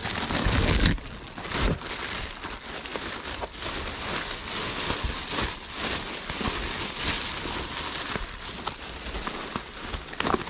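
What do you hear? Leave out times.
Duct-taped plastic bag wrapping being pulled apart and cut open by hand: continuous crinkling and rustling of plastic, with a few sharper cracks and rips.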